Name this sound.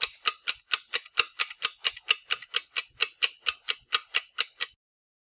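clock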